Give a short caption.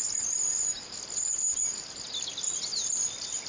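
Insects chirping in a continuous, high-pitched, rapidly pulsing chorus.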